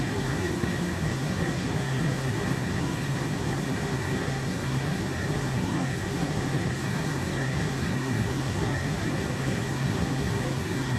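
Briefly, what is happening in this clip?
1953 Farmall Cub's four-cylinder flathead engine idling steadily, turning its belt-driven generator while the regulator holds the charging voltage.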